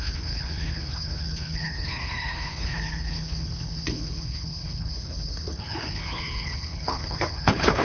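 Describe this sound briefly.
A rooster crowing faintly a couple of times over a steady high-pitched insect drone and a low rumble.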